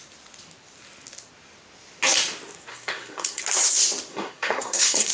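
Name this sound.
masking tape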